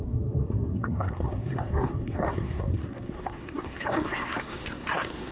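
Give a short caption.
Water trickling and sloshing in small, irregular splashes and drips.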